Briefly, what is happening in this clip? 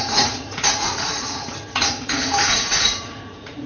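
Raw hilsa fish steaks being rubbed with salt and turmeric by hand in a stainless steel bowl: pieces and fingers knock and scrape against the bowl, which rings briefly after each knock.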